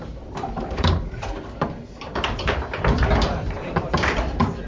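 Foosball play: sharp knocks and clacks as the ball strikes the plastic men and the table's walls and the rods bang, loudest about a second in and near the end, with talk in the background.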